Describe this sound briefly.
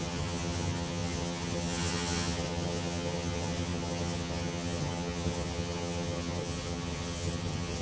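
Engine and tyre noise heard from inside a vehicle's cab while driving on a wet road, a steady low drone with an even hiss.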